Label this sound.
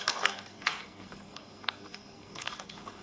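plastic pouch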